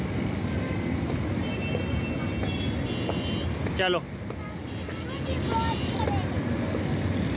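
Steady low rumble of road traffic around an outdoor city park at night, with a single short spoken call about three and a half seconds in.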